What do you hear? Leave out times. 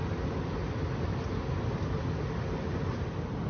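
Steady cabin noise of an Airbus A320-200 in cruise, heard inside the cabin: a constant low roar of engines and airflow with a faint steady hum. The level steps up slightly a few times.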